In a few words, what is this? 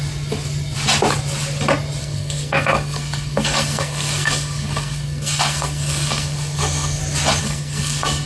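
kitchenware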